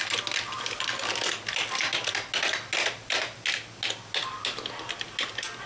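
A baby slapping and pressing the keys of a split ergonomic computer keyboard with both hands, the keys clattering in an irregular run of clicks. The clicks come thick and fast for the first four seconds or so, then thin out.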